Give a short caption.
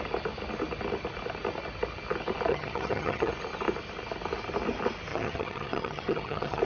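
Water pouring from a tap into a bathtub as it fills, a steady splashing stream.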